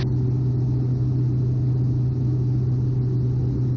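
Steady drone of a Cessna 208 Grand Caravan EX's Pratt & Whitney PT6A-140 turboprop and propeller in the climb, with a strong low hum, heard in the cockpit. A brief hiss at the very start.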